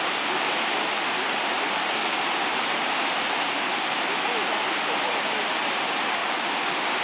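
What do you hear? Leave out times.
Waterfall cascading down a sloping rock face: a steady, loud rush of falling water that does not change.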